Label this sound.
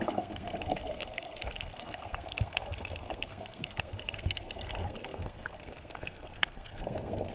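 underwater water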